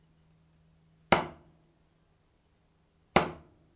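Drumstick striking a rubber practice pad twice, slow single strokes about two seconds apart, each a sharp tap that dies away quickly. They are single strokes played by closing the fingers on the stick, the basis for the double stroke roll.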